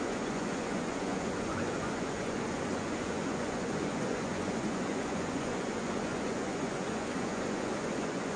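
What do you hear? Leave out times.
Shallow rocky river flowing, a steady rush of water running over stones.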